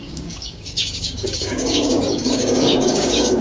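Birds chirping in short, repeated high calls, with a louder, lower cooing sound joining about one and a half seconds in.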